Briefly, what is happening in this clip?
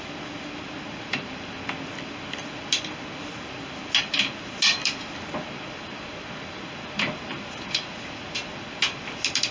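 Ratchet torque wrench tightening the bolts that join the Honda CB350 crankcase halves, working round them in sequence.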